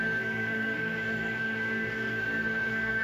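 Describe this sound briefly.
A steady electrical hum with a high-pitched whine over it, unchanging, with a few faint clicks.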